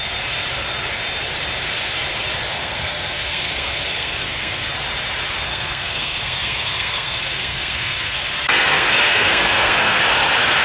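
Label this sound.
jet engine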